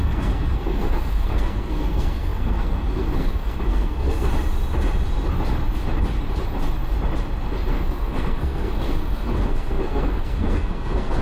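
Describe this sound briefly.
Running sound inside a JR East KiHa 100 diesel railcar: the Komatsu DMF11HZ diesel engine droning under the floor together with wheel and rail noise, with light rail clicks.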